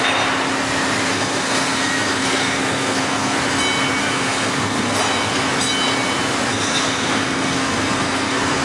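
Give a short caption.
Heller CNC four-roll hydraulic plate bending roll running as it rolls a metal plate: a steady hum with one constant tone.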